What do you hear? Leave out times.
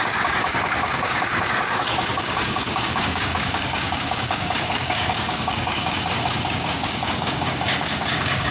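Turbocharged single-cylinder horizontal diesel engine of a công nông farm truck idling with a rapid, even chugging.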